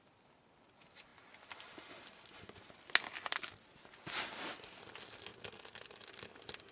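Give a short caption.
Fire being lit in a small wood stove.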